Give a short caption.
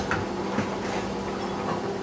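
Pot of vegetable soup simmering on an electric stovetop, a steady bubbling hiss over a low hum.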